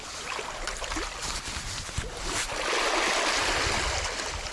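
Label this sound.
surf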